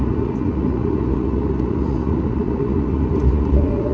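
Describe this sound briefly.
Cabin noise inside a Boeing 737 MAX 8 with its CFM LEAP-1B engines running.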